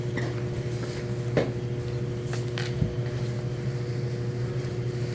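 A steady low mechanical hum carrying a couple of faint, even tones, with a few faint clicks.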